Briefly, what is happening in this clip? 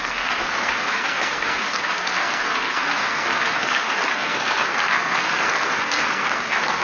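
Audience applauding: dense clapping from a large seated crowd.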